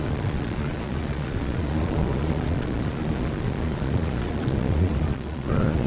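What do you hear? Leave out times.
Thunder rumbling low and continuously over steady heavy rain.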